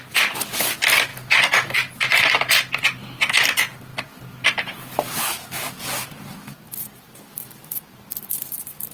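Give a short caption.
Small metal hardware being handled and fitted.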